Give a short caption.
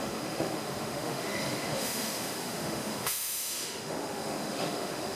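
Train running along the rails with steady wheel noise and a thin, steady high squeal.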